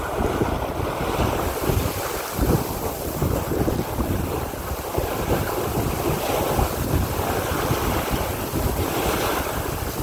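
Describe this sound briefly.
Water rushing and splashing along the hull of a San Juan 23 sailboat moving under sail, with wind gusting on the microphone in uneven low rumbles.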